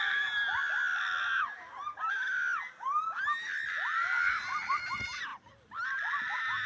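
Riders screaming as their raft speeds down an enclosed water slide: long, high-pitched thrill screams from more than one voice, overlapping, broken by a few short pauses.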